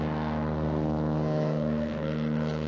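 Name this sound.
engine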